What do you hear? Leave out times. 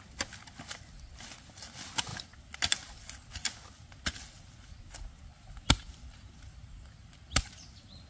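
A dozen or so sharp knocks, irregularly spaced.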